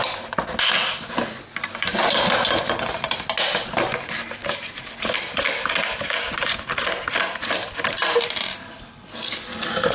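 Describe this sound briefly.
Small screwdriver working the screws on the lid of a metal power-supply enclosure: a dense run of quick metallic clicks, scrapes and clinks of steel on the metal box.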